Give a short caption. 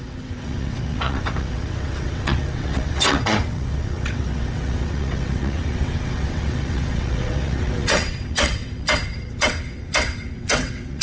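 Hammer blows on the wooden roof framing of a shed being knocked apart.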